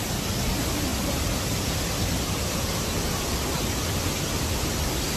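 Steady, even rushing of Ceunant Mawr waterfall's falling water, with no changes or separate events.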